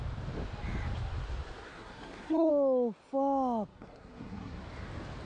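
Wind buffeting the microphone over the sound of surf. About two and a half seconds in, a voice gives two drawn-out calls, each falling in pitch; these are the loudest sounds.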